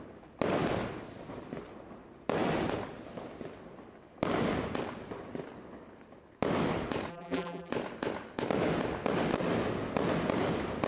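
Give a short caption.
A 1-inch-bore, 49-shot cake firework firing in sequence.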